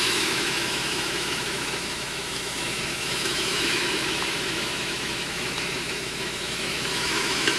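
Pineapple rings sizzling as they are laid with tongs onto a hot grill grate coated with rendered Spam pork fat in a Ninja Foodi, a steady hiss.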